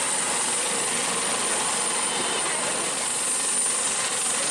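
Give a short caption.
Pawan Hans Eurocopter AS365 Dauphin helicopter running on the ground with its rotor turning: loud, steady engine and rotor noise with a constant high-pitched whine on top.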